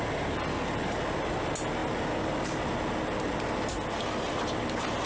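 Electric motor of a power slide-out storage tray in a motorhome's basement compartment running steadily as the tray extends, with a few faint ticks.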